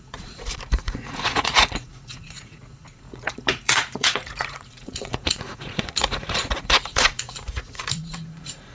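Handling sounds of an XHP70 flashlight being screwed back together by hand: the threaded body sections turn against each other in an irregular run of clicks and scrapes, with sharp clicks about four and seven seconds in.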